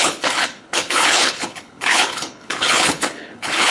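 A knife blade slicing through a sheet of paper in about five short hissing strokes, each about half a second long. It is a slice test of the blade's out-of-the-box edge, which has not yet been sharpened.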